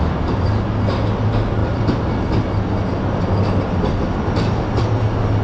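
Car driving along city streets: steady road and engine noise with a constant low hum and a few faint ticks.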